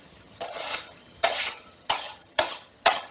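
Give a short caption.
Putty knife scraping across drywall as it skims joint compound smooth over a filled hole.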